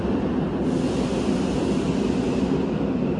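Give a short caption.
Subway train pulling out of an underground station behind platform screen doors, with steady running noise.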